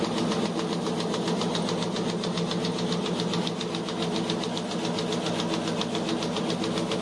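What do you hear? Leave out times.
SGD-260 gauze bandage machine, a crochet knitting machine, running steadily at speed: a rapid, even mechanical clatter over a steady hum.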